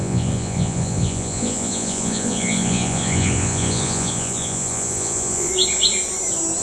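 Small birds chirping and twittering over a steady high insect drone, with soft low held notes underneath.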